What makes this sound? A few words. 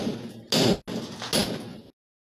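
hammer and chisel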